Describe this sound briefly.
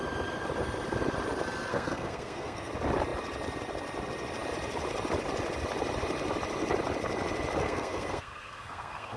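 A vehicle's engine running on the move.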